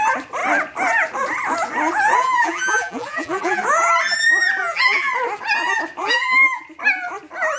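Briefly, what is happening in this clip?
A litter of ten-day-old puppies whimpering and squealing, many short rising-and-falling cries overlapping without a break.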